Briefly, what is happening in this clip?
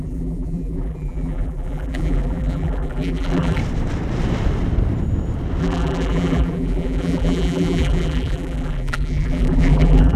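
Airflow buffeting the camera microphone on a tandem paraglider in flight.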